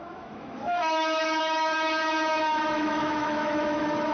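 Locomotive horn blowing one long, steady blast that starts about a second in, after a short lull.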